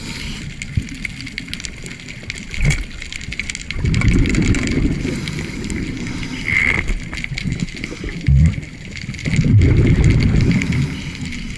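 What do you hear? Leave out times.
Scuba diver breathing through a regulator underwater.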